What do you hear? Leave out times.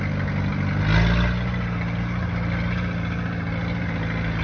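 Kubota DC-70 combine harvester's diesel engine running as it drives along a levee, its note rising and falling with speed and load.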